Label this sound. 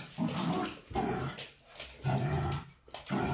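dog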